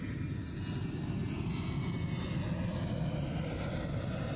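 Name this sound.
jet engine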